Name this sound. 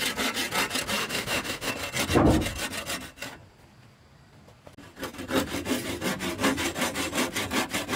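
hand saw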